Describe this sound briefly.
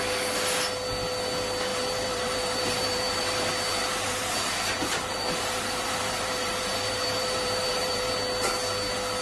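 Numatic Hetty cylinder vacuum cleaner running steadily, its motor holding one steady whine over the rush of air, sucking through the hose and bare wand along the floor. A few small knocks as the wand touches the floor and kitchen units.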